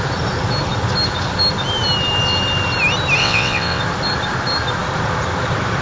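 Red kite calling: a drawn-out whistle held for about a second, breaking into three quick quavering notes, over a steady low background rumble. Faint short high pips repeat about twice a second through the first half.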